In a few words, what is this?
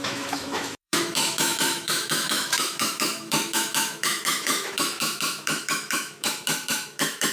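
tapping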